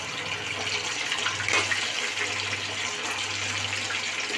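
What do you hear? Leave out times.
Paneer cubes sizzling and crackling as they fry in hot oil.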